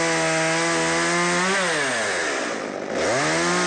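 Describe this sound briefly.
Stihl MS 192 T top-handle two-stroke chainsaw running at full throttle, cutting through a tree limb.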